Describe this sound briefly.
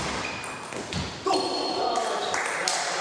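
Table tennis ball clicking off the table and rackets in quick succession during rallies, echoing in a large hall, with people's voices around.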